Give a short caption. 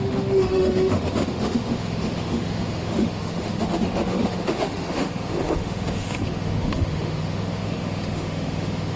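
A tractor engine runs steadily in the background while a cardboard box is pulled open, its flaps scraping and rustling with scattered clicks.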